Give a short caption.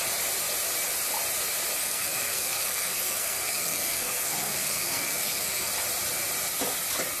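Wet ground mint-coriander paste hitting hot oil and onions in an aluminium pressure cooker, giving a loud, steady sizzle.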